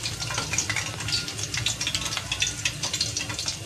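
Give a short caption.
Oil sizzling and crackling steadily around a bachka, a rice-batter fritter with peas, as it deep-fries in a pan.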